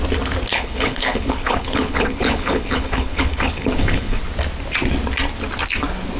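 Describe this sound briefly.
Close-miked chewing of braised green-onion kimchi with pork belly: a quick, irregular run of wet mouth clicks and smacks throughout.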